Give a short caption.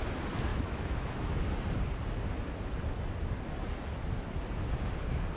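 Whitewater rapids rushing loudly and steadily around a canoe, with wind rumbling on the microphone.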